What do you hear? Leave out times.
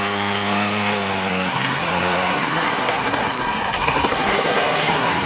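Lawn mower's small single-cylinder engine running on gasoline vapor drawn through a hose from a bubbling fuel container. Its speed sags and picks back up several times as the vapor/air mix is set at the intake.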